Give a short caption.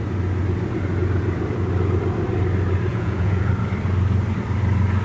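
EL-class diesel locomotives approaching under power with a deep, regularly pulsing engine drone that grows steadily louder as they come closer.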